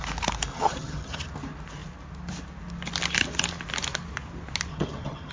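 Packaging being handled while a cylinder kit is unpacked from its box: crinkling and rustling with scattered light clicks, and a brief louder rustle at the very start.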